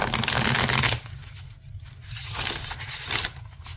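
Riffle shuffle of a new oracle card deck with gilded edges, still a little stiff: a rapid run of card flicks for over a second, then a second, shorter cascade about two seconds in as the cards are bridged back together.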